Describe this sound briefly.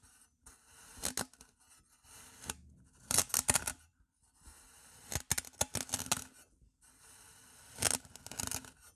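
A metal slotted spatula cutting down through packed kinetic sand over and over, each cut a short crunch.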